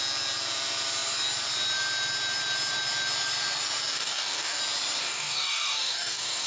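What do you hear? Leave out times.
Electric angle grinder with an abrasive disc grinding and smoothing a steel cleaver blade.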